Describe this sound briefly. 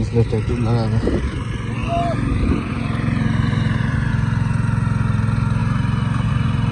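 Small engine of a walk-behind power tiller running steadily under load as it works the soil.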